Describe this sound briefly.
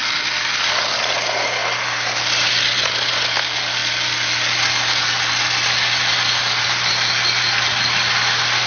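Battery-powered TrackMaster toy trains running on plastic track: the small electric motors and gearboxes whir and rattle steadily.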